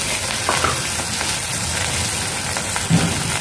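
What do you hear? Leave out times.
Milk poured into hot ghee in an aluminium kadhai, sizzling and spitting. It starts strongest as the milk hits the fat and settles a little as it spreads.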